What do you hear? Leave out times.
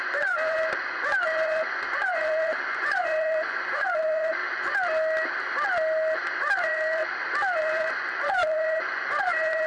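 Shortwave channel marker 'The Goose' received in USB on 3243 kHz.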